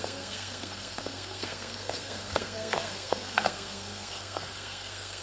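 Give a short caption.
Tomatoes, onion and spices sizzling in oil in a pan while a wooden spatula stirs and mashes them, with scattered sharp knocks of the spatula against the pan.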